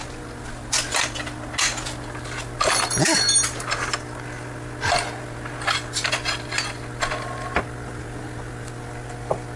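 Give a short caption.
Scattered metal clanks, clicks and knocks as a tall steel support stand is carried in and set up under a car on a lift, over a steady low hum.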